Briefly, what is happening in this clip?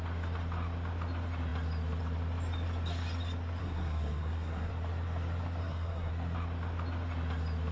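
Komatsu D51PX bulldozer's diesel engine running steadily under work, its pitch dipping and recovering several times as the load changes, with a couple of brief clanks.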